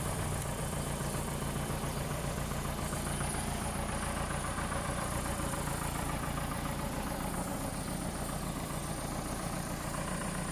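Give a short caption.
Nuffield 460 tractor engine idling steadily.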